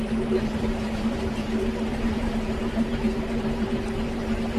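Truck engine running steadily under way, heard from inside the cab as a constant-pitch drone with road noise beneath it.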